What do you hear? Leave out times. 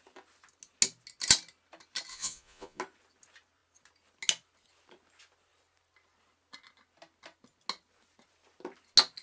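Sharp metallic clicks and clacks, scattered and irregular, as a Vityaz-SN submachine gun is taken apart by hand and its parts are handled.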